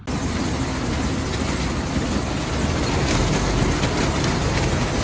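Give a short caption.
Carrot harvester running: a loud, dense, steady mechanical din as its sorting conveyor carries the lifted carrots.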